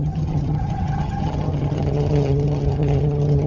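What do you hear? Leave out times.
Mazda MX-5 Miata RF's four-cylinder engine heard from inside the cabin, its revs climbing and dropping again and again as the car is driven through bends on a wet road.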